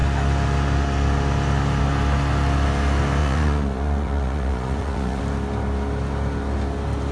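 Motorboat engine running steadily with a deep drone, over the rush of water and wind. The higher hiss drops away about three and a half seconds in.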